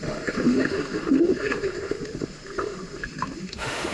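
Muffled water sound heard from an underwater camera as a snorkeler swims through shallow seawater, a soft steady wash with faint low gurgles. Shortly before the end it changes abruptly.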